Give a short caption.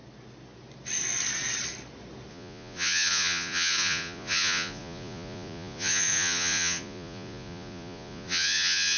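Small electric servo motors of a LEGO Mindstorms EV3 GRIPP3R robot whirring in about seven separate bursts as it is driven by infrared remote. Each burst rises in pitch as the motor spins up and falls as it stops.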